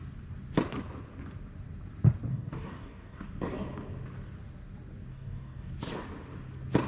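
Tennis serves on an indoor court: a sharp racket-on-ball strike about half a second in and another near the end, with lighter ball bounces between them. Each hit rings briefly in the large hall over a steady low hum.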